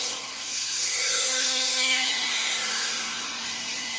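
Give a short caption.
Electric motor and propeller of a foam RC Extra 300 plane climbing out after a hand launch.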